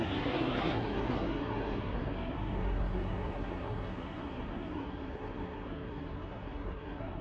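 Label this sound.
jet airliner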